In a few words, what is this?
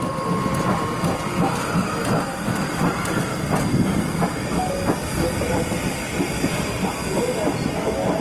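passenger train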